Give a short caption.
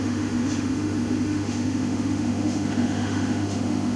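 Steady mains transformer hum from a ferroresonant (constant-voltage) transformer fed by a Variac, a low hum with a row of higher overtones, as the input voltage is wound up and the core is pushed toward saturation. Faint light ticks are scattered through it.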